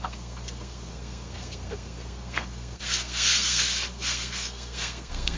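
A few faint knife taps on a wooden cutting board while green pepper is sliced, then a paper towel rubbed across the board for about two seconds.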